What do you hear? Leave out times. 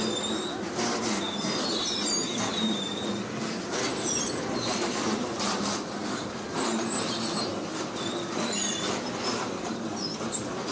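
Indoor bumper car ride: a steady loud din of the running cars with many short high-pitched squeals and occasional knocks as the cars bump.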